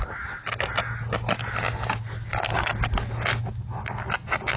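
A Rottweiler at play: irregular quick clicks, knocks and scrapes, thickening a little past the middle, over a low steady hum.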